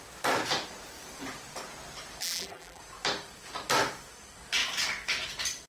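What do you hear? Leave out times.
Dishes, pots and utensils knocking and scraping in irregular bursts, with quieter gaps between them.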